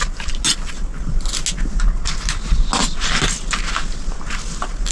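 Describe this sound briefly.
Scattered light clicks, taps and short scrapes of plates, a serving spoon and food being handled.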